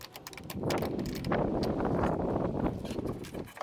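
A 3/8-inch ratchet clicking as it loosens the nut on a car battery's negative terminal clamp. From about a second in, a denser metallic scraping and rattling runs almost to the end as the clamp is worked loose.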